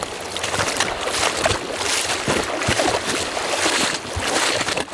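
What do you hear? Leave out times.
Shallow river water rushing and splashing around a person's legs as they wade across on foot, with irregular splashing steps through the current.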